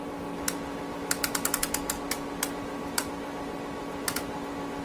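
Clicks of a detented time-per-division rotary switch on a 300 MHz oscilloscope being turned step by step. There is one click, then a quick run of about seven within half a second, then scattered single clicks and a close pair near the end, over a steady low hum.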